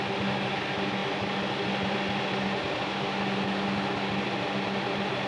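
Steady mechanical hum with a low drone, from machinery running in the workshop.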